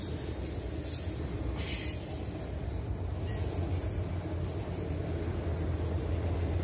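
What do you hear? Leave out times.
Freight train cars rolling past (autoracks, covered hoppers and tank cars): a steady rumble of steel wheels on rail, with high wheel squeal coming and going.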